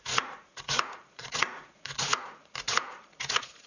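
Kitchen knife slicing a red cabbage into thin shreds on a wooden cutting board: about ten quick cuts, loosely in pairs, each ending in a knock on the board, stopping just before the end.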